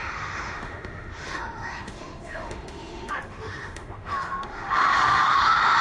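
A group of young children's voices chattering and calling out in a classroom, swelling near the end into a loud shout of many children together.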